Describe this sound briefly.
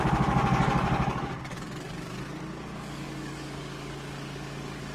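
Gas engine of a portable bandsaw sawmill running as the blade cuts a board from a log.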